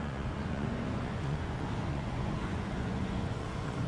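Road traffic on a busy highway: a steady wash of passing vehicle noise with a low engine hum under it.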